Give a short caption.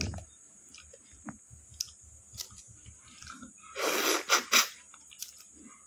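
Close-up mouth sounds of eating balut.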